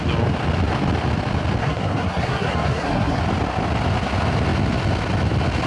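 BMW R1200GS motorcycle riding at road speed: steady wind buffeting on the microphone mixed with the flat-twin engine's running.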